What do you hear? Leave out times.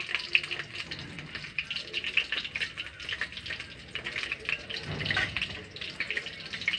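Eggplant pieces shallow-frying in hot mustard oil in a kadhai.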